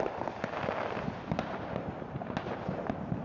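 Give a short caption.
Many fireworks and firecrackers going off at once across the neighbourhoods.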